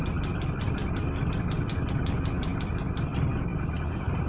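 Suzuki Carry's four-cylinder engine idling with one spark plug lead pulled off the distributor cap, so that cylinder is not firing. The revs drop when the lead comes off, a sign that this cylinder's spark plug is still good.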